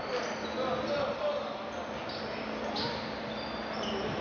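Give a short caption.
A basketball game on a hardwood gym court: balls bouncing and short sharp knocks of play, under indistinct voices of players and onlookers calling out, echoing in the large hall.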